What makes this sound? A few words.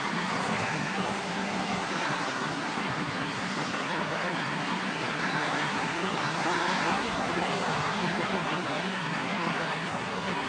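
traffic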